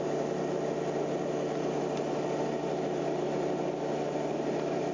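Ruwac WNS/WS Series industrial vacuum running steadily with its inlet sealed off by a cardboard sheet held on by suction, giving an even motor hum.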